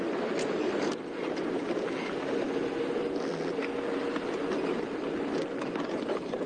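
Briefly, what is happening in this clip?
Safari game-drive vehicle driving along a dirt track: its engine runs with a steady drone.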